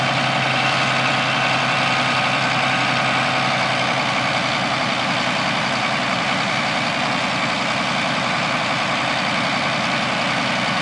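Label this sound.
tractor engine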